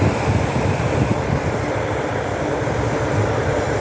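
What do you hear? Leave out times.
Steady rushing roar of water and air blasting in a tall jet out of a freshly drilled water well, with the drilling rig's engine running steadily underneath.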